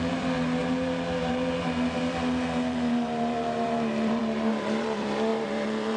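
Turbocharged Cummins inline-six diesel in a Dodge Ram pickup running flat out under full load while pulling a weight sled, a loud steady engine note that sags slightly lower in pitch over the second half.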